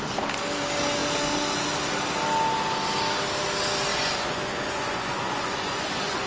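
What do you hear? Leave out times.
Sany SY215C crawler excavator's diesel engine running under load, with steady whining tones from its hydraulics that come and go as it swings and digs.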